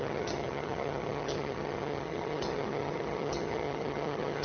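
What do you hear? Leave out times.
Diesel locomotive engine running steadily as the locomotive rolls slowly past.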